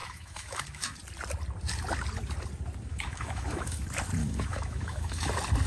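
Light splashing and sloshing in shallow, muddy field water as a hooked catfish is handled and dropped into a metal pot, with scattered sharp clicks and knocks; the sharpest click comes about half a second in, and a low thud near the end.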